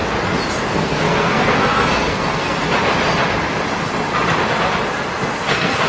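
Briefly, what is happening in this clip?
Freight train cars rolling past close by: steady rumble of steel wheels on rail with some wheel squeal and clickety-clack over the rail joints.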